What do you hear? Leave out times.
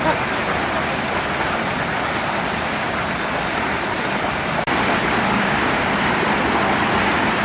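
Steady rushing noise, like rain or running water.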